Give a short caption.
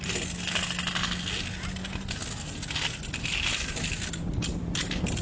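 Kick scooter wheels rolling over concrete skatepark ramps, a continuous rough rolling hiss broken by several sharp clicks and rattles from the scooters.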